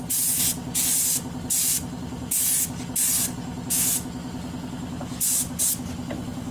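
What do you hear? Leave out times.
Compressed-air paint spray gun hissing in about a dozen short bursts as the trigger is squeezed and released, in three groups. A steady low hum runs underneath.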